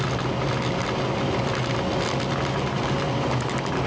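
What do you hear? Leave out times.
Steady cockpit noise of an Airbus A340-300 with its engines running, a constant low hum under it, and irregular light ticks of rain on the windshield.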